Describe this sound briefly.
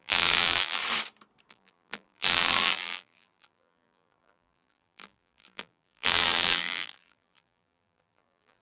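A car engine running, its pitch swinging up and down with a few revs.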